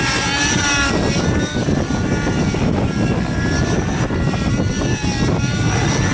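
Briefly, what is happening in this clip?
Radio-controlled TZ50-V2 helicopter in flight: its engine and rotor whine rise and fall in pitch as it manoeuvres.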